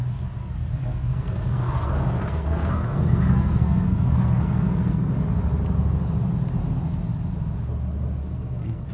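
A steady low rumble, swelling from about one and a half seconds in and easing off toward the end.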